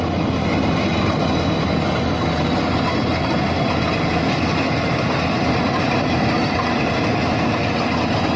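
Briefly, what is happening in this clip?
Rice combine harvester running as it cuts standing rice: a loud, steady drone of engine and machinery.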